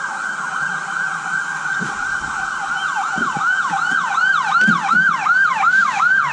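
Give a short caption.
Fire engine responding with its siren.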